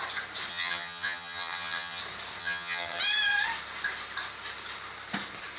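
A Maine Coon kitten meows once, about two and a half seconds in: a single call under a second long that rises and then holds its pitch.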